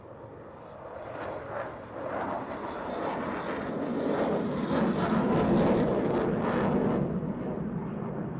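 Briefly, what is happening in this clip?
Su-27 fighter's twin turbofan jet engines during a low display pass.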